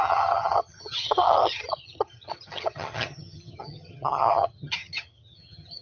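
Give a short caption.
Broody Aseel hen clucking in many short, repeated calls, over a steady low hum.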